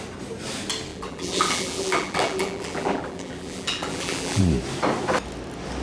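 Steel chopsticks clinking and tapping against plates and a stainless-steel rice bowl while eating: a string of short, light clicks.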